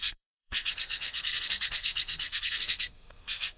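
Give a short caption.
Sooty-headed bulbuls (kutilang) calling in a noisy, overlapping chorus of rapid, high-pitched chattering: a recorded bird-lure (pikat) track.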